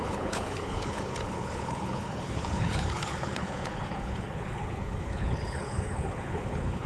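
Steady low outdoor rumble with a few light clicks about half a second in and again two and a half to three and a half seconds in.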